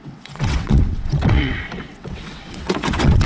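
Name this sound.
kayak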